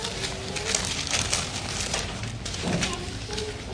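Bible pages being leafed through: a steady crackly rustling of paper.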